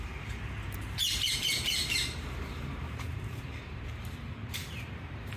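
A parrot calling in a quick run of high-pitched squawks lasting about a second, with a fainter single call later. A low steady hum runs underneath.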